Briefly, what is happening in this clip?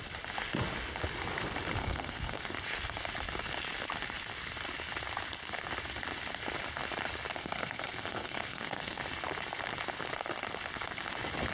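Butter and chopped onions sizzling in a frying pan over a small wood stove: a steady frying hiss.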